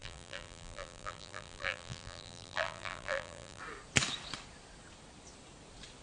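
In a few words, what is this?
animal calls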